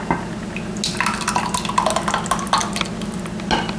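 Oil-and-lemon dressing being poured from a glass mixing bowl into a small glass pitcher: light glass-on-glass clinks and scattered small taps and drips. A sharper clink comes near the end.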